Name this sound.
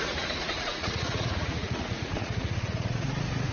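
vehicle engine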